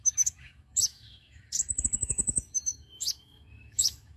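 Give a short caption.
Male kolibri ninja (konin) sunbird singing.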